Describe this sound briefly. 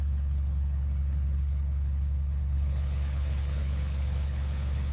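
Heavy diesel engine of earthmoving machinery running steadily with a deep drone.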